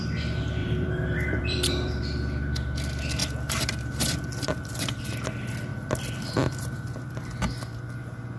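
Bearded dragon biting and chewing fresh pechay leaves: irregular crisp crunches and clicks, most frequent in the middle, over a steady low hum.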